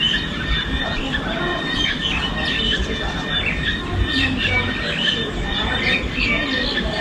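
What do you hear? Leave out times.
Small birds chirping and twittering, many short calls overlapping throughout, over a low background rumble.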